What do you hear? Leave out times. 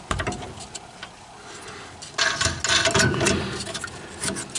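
Light metal clicks, taps and scrapes from hands and tools working an oil burner's nozzle line and electrode assembly into the burner housing, scattered and irregular.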